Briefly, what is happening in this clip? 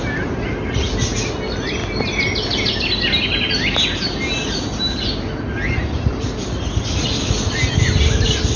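A chorus of birds chirping and trilling, with many short overlapping calls and fast trilling runs, over a steady low background hum.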